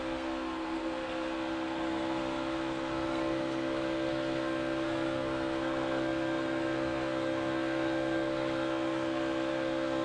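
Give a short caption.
Onboard sound of a NASCAR Xfinity Series stock car's V8 engine running at high speed in a drafting pack, a steady unbroken drone whose pitch holds constant, with wind and road noise.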